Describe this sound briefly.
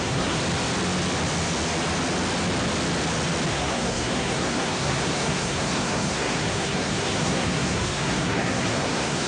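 Several ATV engines racing on an indoor ice track, merging into a loud, steady wash of noise.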